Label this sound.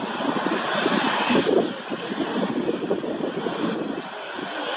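jet engine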